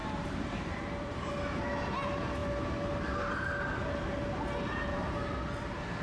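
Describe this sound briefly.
Loud, steady background din with a constant hum and indistinct voices in the distance.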